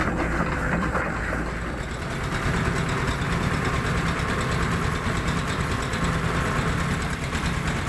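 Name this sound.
excavator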